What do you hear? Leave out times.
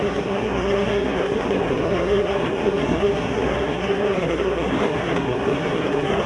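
SAKPATTANA KM-AMT No.9.9 corn combine harvester running steadily while cutting standing corn.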